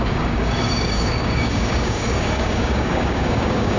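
SEPTA Silverliner IV electric railcars rolling past close by as the train pulls into the station: a loud, steady rumble of wheels on rail, with a faint high wheel squeal in the first couple of seconds.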